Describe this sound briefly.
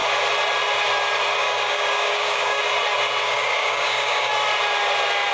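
Handheld wood router with a 1/2-inch straight bit running at full speed and routing out a black walnut slab in shallow passes.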